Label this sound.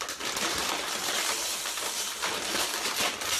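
chip bag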